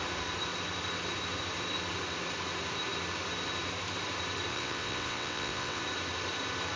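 Hydraulic test pump unit running steadily, with a high whine over a low hum, as it pressurises a large hydraulic cylinder and drives its rod out.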